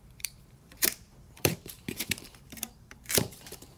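Plastic packing straps on a cardboard shipping box being cut and pulled loose: a series of sharp snaps and clicks, the loudest about a second in, again shortly after, and near the end.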